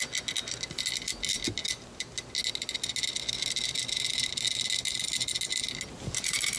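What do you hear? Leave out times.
Fingers tapping and scratching close to the microphone as an ASMR trigger.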